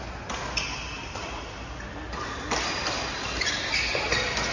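Badminton doubles rally: sharp racket hits on the shuttlecock a few times, with short high squeaks of court shoes on the hall floor.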